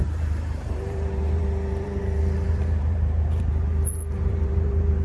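A car door on a 1992 Saturn SL1 shuts with a single short knock. A steady low hum follows, with a faint steady tone above it starting about a second in.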